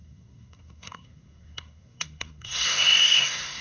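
Cordless power driver spinning a hex bit for about a second and a half, its motor pitch rising then falling, backing a hex screw out of a plastic battery-pack case; a few light clicks come before it.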